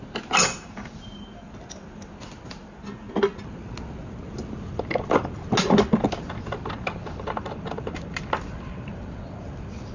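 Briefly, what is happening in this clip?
Small screws being fitted and tightened with a screwdriver: scattered light metallic clicks and ticks, in short clusters with pauses between.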